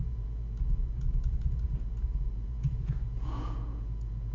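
Steady low hum with scattered faint tapping clicks, and one short exhaled breath about three and a half seconds in.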